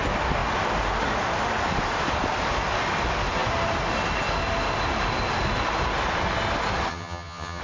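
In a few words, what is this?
vehicle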